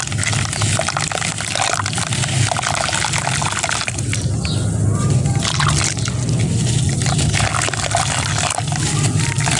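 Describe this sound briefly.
Hands crumbling dry red sand-cement blocks into a bucket of muddy water and sloshing it, a dense crackly crunching mixed with wet splashing and squelching.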